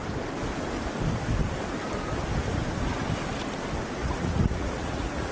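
Shallow river water running over stones, with splashing as hands and feet move through the water. Wind buffets the microphone now and then.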